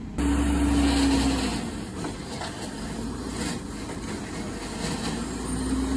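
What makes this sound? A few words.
garbage truck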